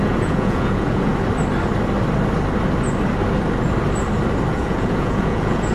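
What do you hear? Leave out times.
A heavy vehicle's engine running steadily, with a constant low drone and no change in pace.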